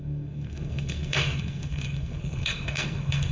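A low steady hum with a few scattered sharp clicks: the loudest comes about a second in, and three more follow near the end.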